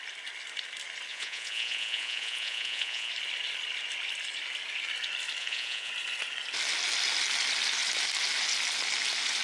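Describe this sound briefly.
Bacon sizzling in a frying pan over an open wood fire: a steady hiss with scattered sharp pops.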